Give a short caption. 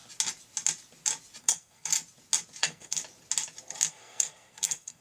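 An X-Acto hobby knife scraping at the edges of holes in a fiberglass circuit board in quick, short, irregular strokes, mixed with small clicks as the board is handled and tried against the plastic faceplate.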